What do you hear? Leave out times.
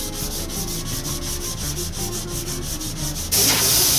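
Sanding on a repaired car body panel.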